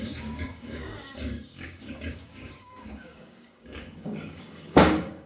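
Pigs grunting again and again, then a sudden loud bang about four and a half seconds in.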